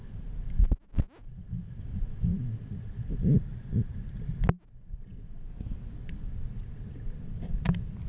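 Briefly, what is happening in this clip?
Pool water sloshing and gurgling against a GoPro's housing as it rides at and below the surface, heard as a muffled low rumble with scattered sharp clicks and knocks.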